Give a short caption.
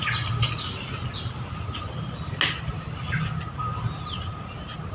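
Small birds chirping, many short quick chirps sliding downward in pitch, with a few sharp clicks.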